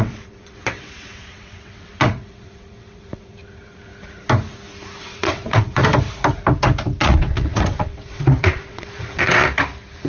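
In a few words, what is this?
cabin door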